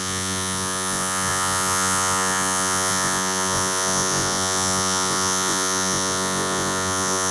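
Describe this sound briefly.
JetCat P-160 model jet turbine in a Boomerang Taurus RC jet running as the model taxis: a steady high whine over a hiss of exhaust.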